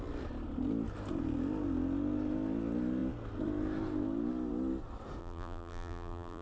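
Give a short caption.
Dirt bike engine running under throttle on the trail, steady in pitch with a few brief drops and changes as the throttle is eased and opened again.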